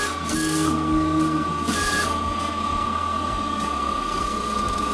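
Procolored F13 Pro DTF printer printing its nozzle check test page. The printhead carriage's motor whines and whirs steadily, with short whines that rise, hold and drop back each time the carriage speeds up and slows down in the first couple of seconds.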